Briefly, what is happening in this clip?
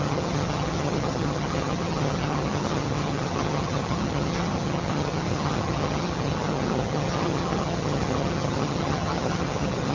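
Large kitchen-waste sorting machine running, its rotating paddle arms churning food waste and packaging across a perforated screen: a steady, loud mechanical din with a faint steady hum.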